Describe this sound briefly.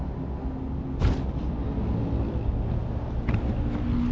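Strong wind buffeting the microphone of a camera on a moving bicycle: a steady low rumble.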